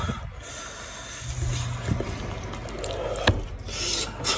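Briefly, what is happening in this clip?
A knife scraping against a cooked goat's head and the meat being pulled and torn apart by hand.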